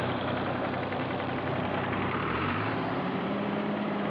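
New Holland tractor's diesel engine idling, then revving up about two and a half seconds in and holding the higher engine speed.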